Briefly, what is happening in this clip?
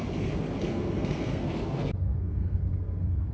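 Busy station platform ambience with a broad, even noise.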